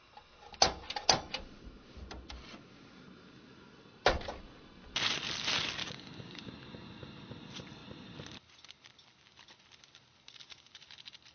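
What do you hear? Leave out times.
Clicks and knocks at a camp stove.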